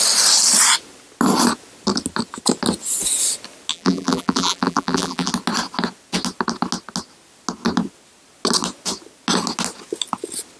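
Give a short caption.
Long fingernails scratching and tapping on a glossy printed cover close to the microphones.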